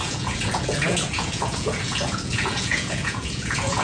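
Steady rush of water running through a clear acrylic meandering-river flow model, fed at about 1.65 litres per minute.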